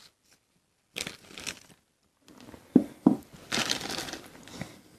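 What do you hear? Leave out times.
Small clear plastic parts bag from a carburetor rebuild kit rustling and crinkling in short bursts as parts are picked out of it.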